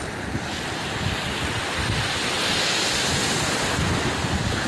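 Surf washing on the shore, a steady noise, with wind rumbling on the microphone.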